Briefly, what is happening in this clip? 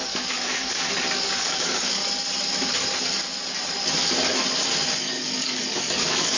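Meccano marble machine running: glass marbles rolling and clattering along its steel chutes, with a continuous busy metallic rattle of many small clicks.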